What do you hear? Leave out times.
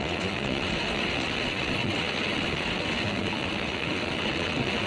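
Steady road noise of a car driving on wet pavement in rain, heard from inside the car: tyres on the wet road and rain.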